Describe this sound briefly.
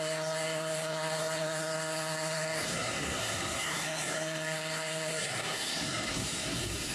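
Helipse HE 300 unmanned helicopter's 121.6 cc two-stroke engine and rotors running at a steady pitch as it hovers low and settles onto the ground.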